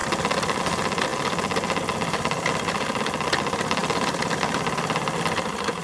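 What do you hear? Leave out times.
Small power-bank-driven motor spinning a plastic water bottle, winding braided PE fishing line off a spinning reel onto it.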